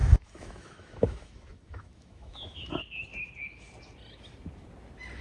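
A songbird sings one short phrase of about eight quick notes, stepping down in pitch, against a quiet background, with a faint chirp later. A low rumble at the very start cuts off abruptly.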